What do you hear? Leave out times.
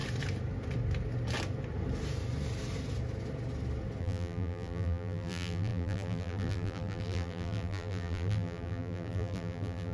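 Chicken pieces boiling hard in a pan of water on a gas stove.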